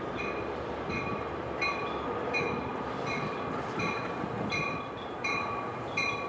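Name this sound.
train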